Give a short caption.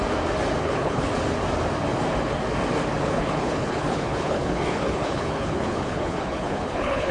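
Ezh3 metro car running at speed, heard from inside the passenger saloon: a loud, steady rumble and rushing of wheels on rail.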